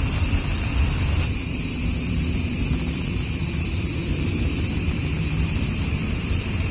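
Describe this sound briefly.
Loud chorus of cicadas singing, a steady unbroken high-pitched drone. A low rumble runs underneath.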